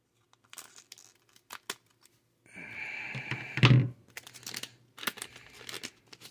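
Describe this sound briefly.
Trading cards and their plastic wrapping being handled.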